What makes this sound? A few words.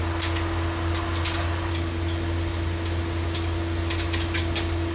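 cat claws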